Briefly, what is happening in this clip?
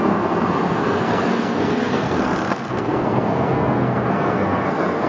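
Several stock race cars running laps of a short paved oval, a continuous loud engine drone from the pack.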